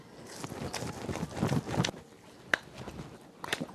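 Masa being ground on a stone metate: the stone mano rubs and scrapes over the dough in several uneven strokes, with a couple of sharp clicks later on.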